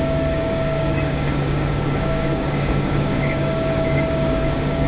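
Steady flight-deck noise of a Learjet 45 on final approach with gear and flaps down: a rush of airflow over a low engine hum, with a few constant high tones running through it.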